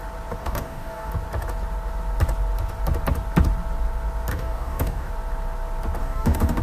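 Computer keyboard typing: irregular single keystrokes, with a quick run of several keys near the end, over a steady faint hum.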